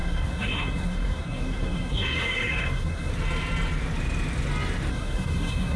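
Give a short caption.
Steady low rumble of road traffic and a car engine, heard from inside a stationary car.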